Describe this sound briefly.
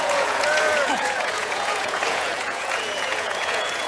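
Large crowd applauding steadily, with scattered voices calling out over the clapping.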